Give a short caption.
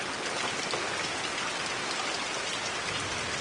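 Steady rain falling throughout a thunderstorm.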